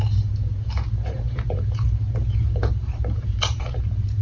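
A person chewing french fries close to the microphone: quiet crunches and wet mouth clicks, with a sharper crunch about three and a half seconds in. A steady low hum lies underneath.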